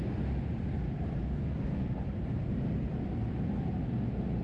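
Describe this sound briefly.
Go-kart engine idling with a steady low rumble, heard from the driver's seat.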